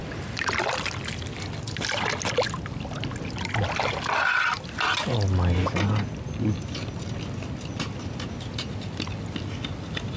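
Hand digging in wet mangrove mud and shallow water: irregular wet splashing and sloshing in the first half, the loudest splash about four seconds in. After that there are only faint scattered clicks.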